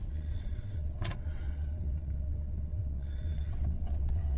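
Road and engine noise heard inside a moving car's cabin: a steady low rumble, with a single faint click about a second in.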